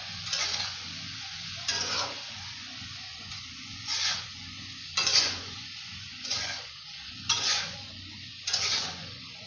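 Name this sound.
stirring pan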